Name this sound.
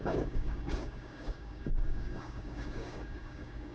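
cough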